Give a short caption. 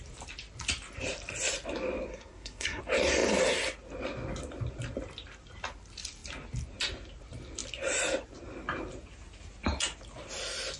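Close-up eating sounds of rice and dal eaten by hand: wet chewing and lip smacking, with fingers squishing rice on a plate. Four louder short mouth sounds stand out, spread through.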